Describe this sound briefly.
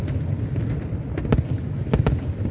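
Aerial firework shells bursting in a continuous barrage: a dense low rumble of detonations, broken by sharp bangs and cracks at irregular intervals.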